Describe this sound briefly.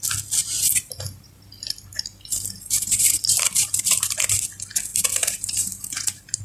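Pringles crisps being bitten and chewed close to the microphone: a series of sharp crunches.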